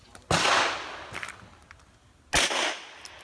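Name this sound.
pistol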